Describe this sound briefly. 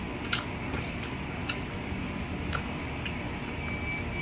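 Eating sounds from a meal of fried adobo: chewing with scattered short crisp crunches and clicks.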